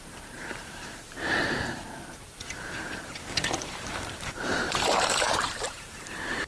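Bluegill released back into the lake: a short splash about five seconds in, with faint rustling and a click from handling before it.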